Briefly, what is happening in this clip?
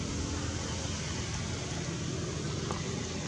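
A steady low rumble of outdoor background noise, with no single clear event standing out.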